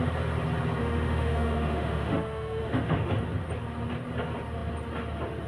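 Hyundai Robex 300LC excavator's diesel engine running steadily while its steel bucket digs into a gravel pile. About one and a half seconds in, the stones start crunching and clattering against the bucket.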